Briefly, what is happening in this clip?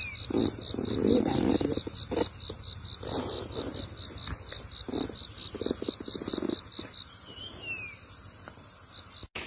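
Insects calling in a steady high trill, with rustling and snapping of grass and leaves as plants are pulled by hand in a field. Later the insect call becomes a rapid pulsed chirping, with a few short, falling bird calls over it.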